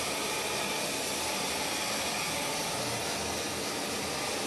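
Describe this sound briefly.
Handheld hair dryer switched on and blowing steadily.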